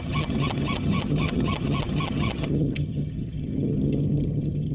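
Airsoft rifle firing a rapid string of shots, about five a second, that stops about two and a half seconds in, leaving a low rumble of wind on the microphone.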